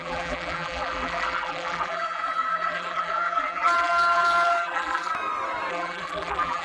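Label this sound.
horn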